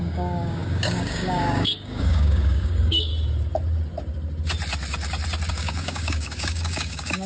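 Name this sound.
food shaking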